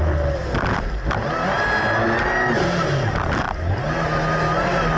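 Kawasaki Ultra 300X jet ski's supercharged four-cylinder engine running hard, its pitch dropping and climbing again several times as the craft rides over rough waves. Spray hisses throughout, and the hull slams on the water about a second in and again about three and a half seconds in.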